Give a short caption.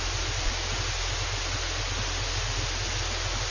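Loud, steady static hiss that covers every pitch evenly, with a low hum beneath it and no change throughout.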